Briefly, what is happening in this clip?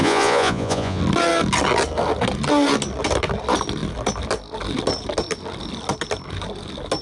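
Two Beyblade Burst spinning tops battling in a plastic stadium: a rapid clatter of clicks and knocks as they clash with each other and hit the stadium wall.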